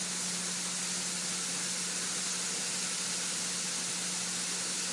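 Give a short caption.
Product pouring from an overhead load-out spout into an empty hopper-bottom grain trailer, making a steady rushing hiss over a steady low machinery hum.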